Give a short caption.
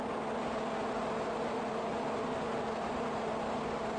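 Steady hum and rumble of a metro train in an underground station, with several held tones, unchanging throughout.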